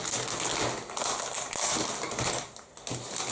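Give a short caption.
Clear plastic bag crinkling and rustling as a large sprue of plastic model-kit parts is handled and lifted inside it. A few sharp clicks of hard plastic come through the rustle.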